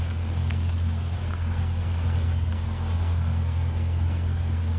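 Miniature train locomotive's engine running with a steady low drone.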